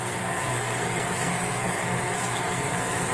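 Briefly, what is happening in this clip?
Aquarium filter running: a steady hum with several tones under a constant trickling of water.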